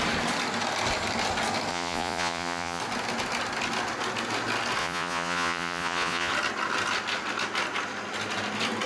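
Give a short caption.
Model train running on the layout's track.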